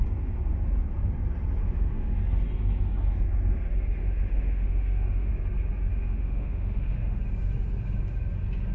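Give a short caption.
CLAAS LEXION combine harvester running under load while harvesting grain, heard from inside the cab: a steady, deep mechanical rumble of engine and threshing machinery.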